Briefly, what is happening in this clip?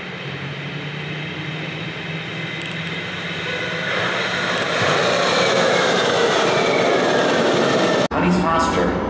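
Alstom Citadis Spirit light-rail train approaching and pulling into the platform.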